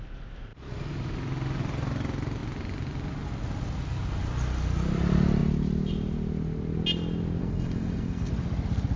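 A motorcycle engine runs close by, its pitch rising about four and a half seconds in as it revs, then holding steady. A short high chirp sounds about six and a half seconds in.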